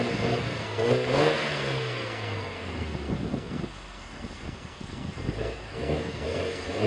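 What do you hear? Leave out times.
BMW 528 (F10) revved at standstill through its rebuilt exhaust, split to outlets on both sides of the rear bumper. The engine is blipped up and back down again and again, with some longer revs and several quick blips in a row later.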